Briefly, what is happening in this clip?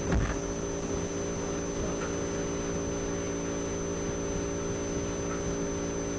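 A loud, steady electrical hum with a thin high whine above it.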